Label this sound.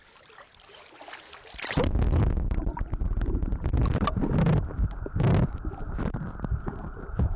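water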